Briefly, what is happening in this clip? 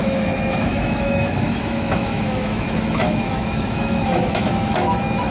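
JCB 3DX backhoe loader's diesel engine running under load with a steady whine while the backhoe arm digs, and a few sharp clanks from the bucket and boom linkage spread through the stretch.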